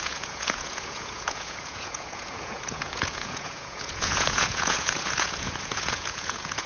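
Outdoor hiss of wind and blowing snow on the camcorder microphone, with scattered crackling ticks like nylon jackets rustling, and a low buffeting rumble underneath. The noise swells into a louder rush about four seconds in.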